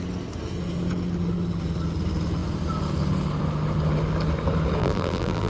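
Steady engine hum of a bus and other heavy vehicles coming through a stalled traffic queue, growing slowly louder.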